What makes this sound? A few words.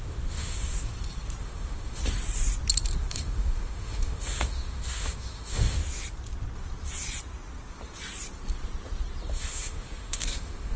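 spray can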